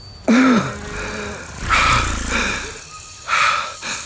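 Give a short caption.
Designed fantasy-forest ambience fading in out of silence.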